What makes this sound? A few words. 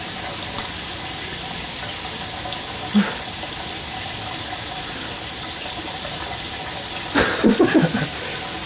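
water tap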